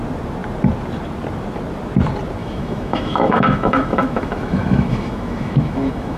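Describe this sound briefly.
Carving tools working a wooden skull: a few isolated clicks and knocks.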